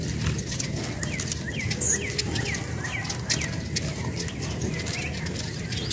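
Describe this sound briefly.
Hummingbirds at nectar feeders: many short, high, thin chips and squeaks from several birds chasing one another, over a low whirr of wings, with a few louder passes close by.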